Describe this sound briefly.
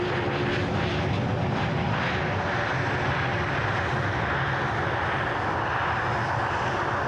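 Twin Honeywell TFE731 turbofans of a Gulfstream G150 business jet.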